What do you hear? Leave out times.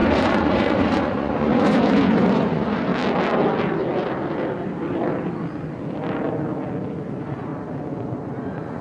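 Eurofighter Typhoon's twin EJ200 jet engines at display power.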